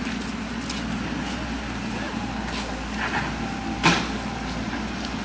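Excavator diesel engine running steadily, with a sharp knock about three and a half seconds in and a few lighter clicks.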